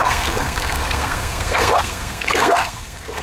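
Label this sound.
water lapping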